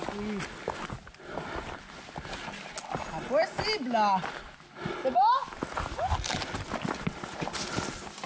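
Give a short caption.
Voices of riders calling out and talking in short, unclear bursts, over scattered clicks, rattles and footfalls from mountain bikes being ridden and pushed over a rocky dirt trail.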